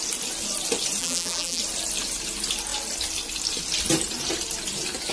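Fish pieces sizzling steadily in hot oil in a steel pan, with a few clicks of a metal slotted spoon against the pan as the fish is turned, the loudest about four seconds in.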